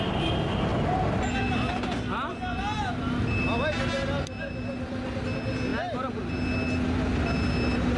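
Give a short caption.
Bus depot din: bus engines running.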